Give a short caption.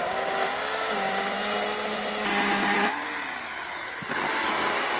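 A four-wheel-drive vehicle's engine rumbles as it drives slowly up a dirt forest track, growing louder, with a few sharp clicks.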